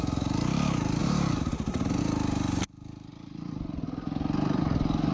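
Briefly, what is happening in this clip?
Dirt bike engine running under way, its pitch rising and falling as the throttle is worked.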